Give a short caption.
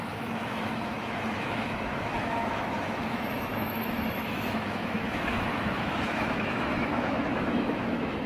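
Double-stack intermodal freight cars rolling past on steel wheels and rail: a steady, continuous running noise with a low hum underneath.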